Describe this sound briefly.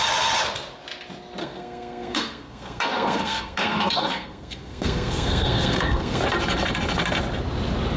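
Toro Wheel Horse 522xi's Kohler V-twin turning over on its electric starter in two long cranking attempts, without catching: the tractor won't start. Irregular knocks and handling noise come between and after the attempts.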